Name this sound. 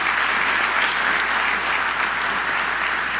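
applause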